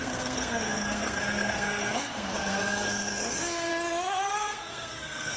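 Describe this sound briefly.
Nitro RC buggy's small glow-fuel engine revving up and down as the buggy makes passes.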